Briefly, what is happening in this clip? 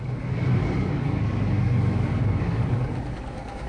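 Classic Scammell wrecker's engine running under load as it tows a heavy truck on a suspended tow.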